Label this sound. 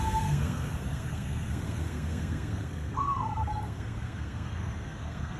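zebra dove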